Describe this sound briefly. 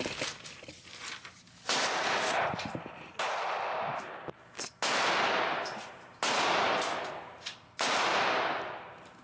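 Gunshots on an indoor shooting range.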